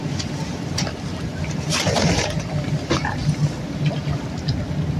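Riverside ambience with a low steady rumble and soft water sounds, broken by a short, loud rushing burst a little over one and a half seconds in.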